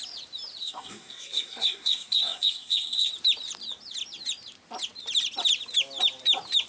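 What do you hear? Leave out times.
A brood of Muscovy ducklings peeping.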